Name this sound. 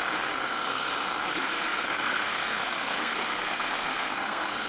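blowtorch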